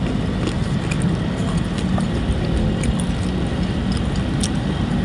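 A steady low rumble throughout, with a few faint ticks and splashes as a hooked red devil cichlid thrashes at the water surface.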